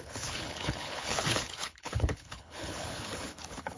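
Packing paper and plastic wrap rustling and crinkling as they are pulled by hand out of a cardboard shipping box, with cardboard flaps scraping. The rustle comes in irregular bursts, with a short pause about two seconds in.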